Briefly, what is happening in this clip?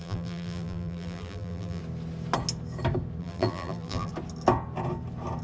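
Hand-work clatter of a centrifugal drive clutch being handled at the Honda GX340 engine's crankshaft: rubbing.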